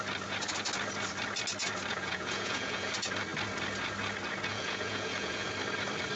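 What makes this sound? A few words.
lathe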